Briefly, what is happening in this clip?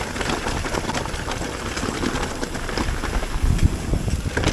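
Wind buffeting a mountain biker's action-camera microphone during a ride, with scattered knocks and rattles from the bike over the trail.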